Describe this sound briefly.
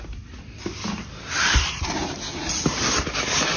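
Plastic packaging bags crinkling and rustling as TV accessories are handled and unwrapped, with scattered light clicks and taps.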